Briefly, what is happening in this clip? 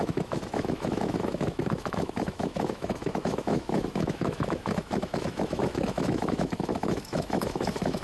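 Hoofbeats of many horses ridden together, a dense, rapid clatter that grows gradually louder as the riders come closer.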